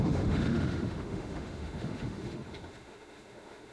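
A harsh, rumbling noise effect, loud at first and fading away steadily over about three seconds.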